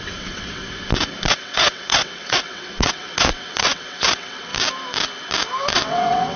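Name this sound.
MIG welder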